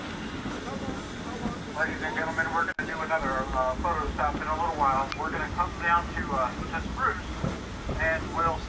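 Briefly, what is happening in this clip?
Steady running noise of a train heard from aboard an open-sided passenger car.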